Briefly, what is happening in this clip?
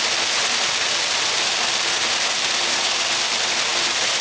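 Small waterfall splashing steadily into a pool: an even, unbroken rushing hiss.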